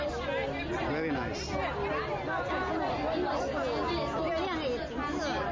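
Chatter of many ferry passengers talking at once, several voices overlapping, over a steady low hum.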